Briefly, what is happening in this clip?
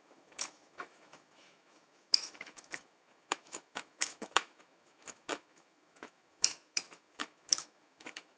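Fork and spoon clinking and scraping against ceramic plates and a small bowl during eating, in short irregular clinks, with chewing in between.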